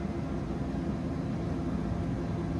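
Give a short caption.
Steady workshop hum of a fan or air-conditioning unit.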